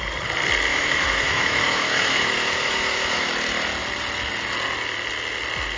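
Cordless drill running steadily as its bit bores a hole through a PVC pipe, with a high motor whine. The sound eases slightly about three and a half seconds in.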